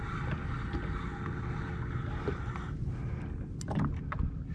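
A fishing reel being wound in steadily as a small hooked fish comes up, with water and wind noise around the jet ski's hull. The winding stops about three seconds in, followed by a few sharp clicks or knocks around four seconds in as the fish nears the surface.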